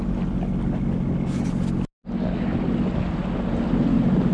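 Sea-Doo Fish Pro personal watercraft's 155-horsepower engine running steadily under way, a low hum with water washing along the hull. The sound cuts out for a moment about two seconds in.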